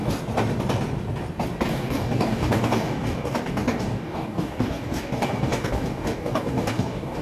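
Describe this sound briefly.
Archana Express passenger train passing on the adjacent track, its coach wheels clattering steadily over the rail joints with a continuous rolling rumble.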